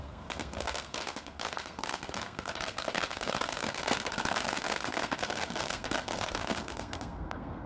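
Firework going off at close range: a long, dense run of rapid crackling pops that stops abruptly near the end, followed by a single stray pop.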